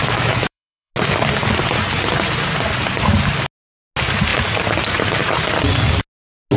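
Rain falling on forest leaves, a steady patter with many sharp individual drips, broken three times by brief total dropouts in the sound.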